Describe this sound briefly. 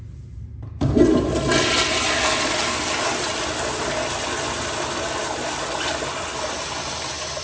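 American Standard Afwall commercial toilet flushed by a lever-operated flushometer valve.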